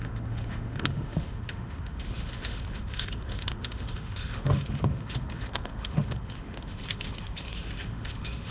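Several cats eating dry kibble from metal dishes: a dense patter of crunching and small clicks as teeth and kibble knock against the metal, with a couple of louder knocks past the middle over a low rumble.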